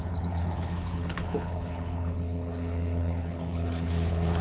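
A boat engine running with a steady, even hum that grows a little louder near the end, with a few faint ticks on top.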